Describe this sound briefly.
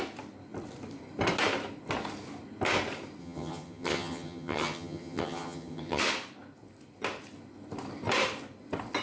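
Hand mixing chopped raw chicken with paprika in a glass bowl.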